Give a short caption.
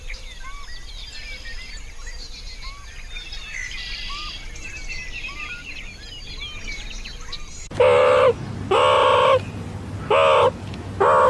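Birds calling.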